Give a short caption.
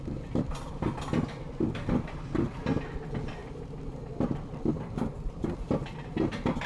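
Summer toboggan (alpine coaster) sled running down its steel rails.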